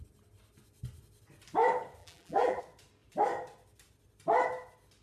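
Pet dog barking five times, short barks a little under a second apart. Two low thumps come before the first bark.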